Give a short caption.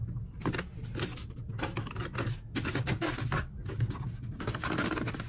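Paper rustling, crinkling and tearing as homemade paper blind bags are handled, torn open and their paper contents unfolded.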